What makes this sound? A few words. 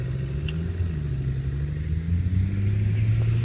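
car engine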